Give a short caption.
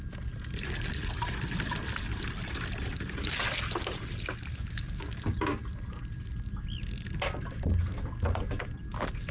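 Liquid pouring and trickling in spells while a small gasoline water pump is being readied, with scattered knocks and clicks from handling the pump. The pump's engine is not running.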